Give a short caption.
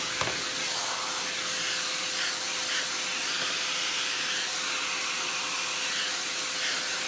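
A vacuum cleaner running steadily with a constant hum, being used to suck dust off another machine, with a few light knocks.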